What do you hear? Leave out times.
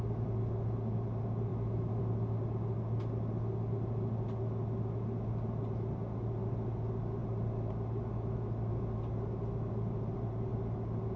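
Steady cabin drone of an Airbus A330-300 climbing out, heard from a window seat: the Rolls-Royce Trent 700 engines and rushing airflow make a constant low hum, with a few faint clicks from the cabin.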